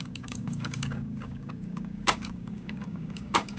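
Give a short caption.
Irregular clicks and taps of hands rummaging through a clear plastic packaging tray in a cardboard box.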